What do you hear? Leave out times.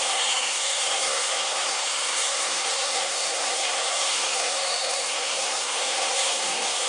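Cordless mini chainsaw, fitted with a non-original replacement motor and a freshly hand-sharpened chain, cutting through a frozen, green walnut branch: steady motor and chain noise with a wavering high tone. It runs in two cuts.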